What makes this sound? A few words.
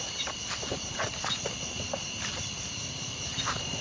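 crickets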